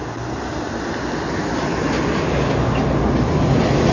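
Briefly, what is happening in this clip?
Class B motorhome driving past on a paved campground road.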